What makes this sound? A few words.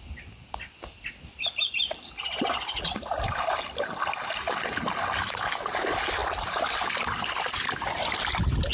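water splashing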